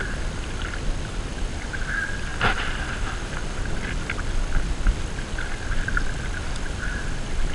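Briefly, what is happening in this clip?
Kayak paddle strokes.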